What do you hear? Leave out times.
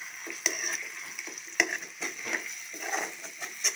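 Metal spatula scraping and knocking against a metal karahi as small diced potatoes are stirred and turned in hot oil, in irregular strokes over a steady sizzle of frying.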